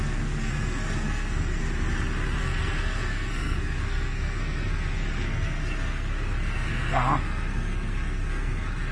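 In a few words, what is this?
drone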